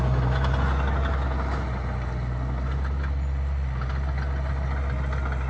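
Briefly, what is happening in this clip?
Small crawler bulldozer's diesel engine running under load as it pushes soil with its blade.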